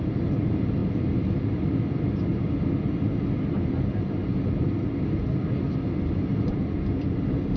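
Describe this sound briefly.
Steady cabin noise of a Boeing 737-800 taxiing: the low rumble of its CFM56 engines at taxi power mixed with a constant hum, heard from inside the cabin.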